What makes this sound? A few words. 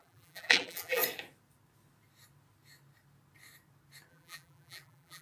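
dog brush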